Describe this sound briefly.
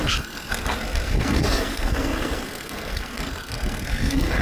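Mountain bike descending a dirt trail: wind buffeting the camera microphone and tyres rolling over packed dirt and leaves, with frequent knocks and rattles as the bike hits bumps.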